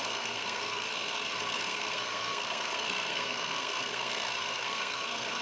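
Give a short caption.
Milling machine facing a copper bar with a carbide face mill: a steady whine from the spinning cutter over a continuous scraping hiss as it shaves the copper.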